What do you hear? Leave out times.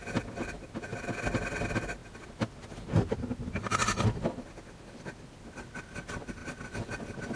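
Engine valve being lapped into its seat by hand with grinding compound: a faint gritty scraping as it is turned back and forth.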